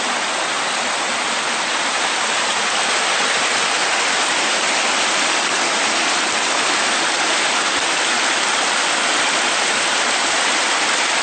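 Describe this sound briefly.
Brook flowing: a steady rush of running water.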